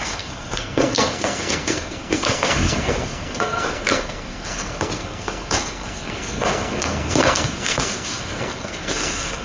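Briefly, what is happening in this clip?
Cardboard box being handled and its flaps opened: irregular rustles, scrapes and taps of cardboard.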